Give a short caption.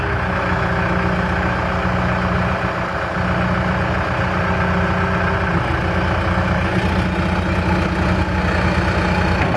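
John Deere 310G backhoe loader's four-cylinder diesel engine running while the front loader arm and bucket are worked by the hydraulics.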